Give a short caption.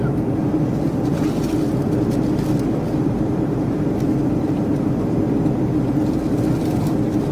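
Steady drone of an airliner's cabin in flight, heard from a window seat over the wing: jet engines and airflow running at an even level.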